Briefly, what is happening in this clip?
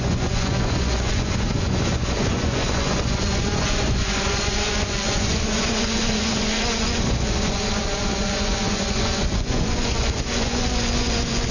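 Quadcopter drone's electric motors and propellers running in flight, heard close up through the drone's own onboard camera: a steady hum whose pitch wavers up and down as it manoeuvres.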